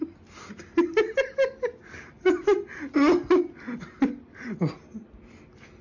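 A woman laughing and giggling in short bursts, dying down near the end.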